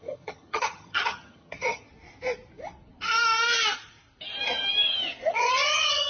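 A baby crying: a run of short catching sobs, then two loud wailing cries in the second half, the last one long, rising and then falling in pitch.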